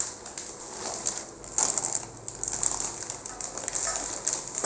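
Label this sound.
plastic bag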